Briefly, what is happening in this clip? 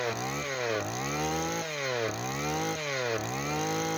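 Komatsu G26 26cc two-stroke brush-cutter engine revved by hand at the carburettor throttle again and again.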